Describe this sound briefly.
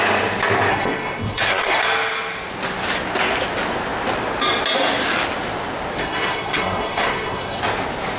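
A sand mould being knocked out of a metal moulding box over a steel bin.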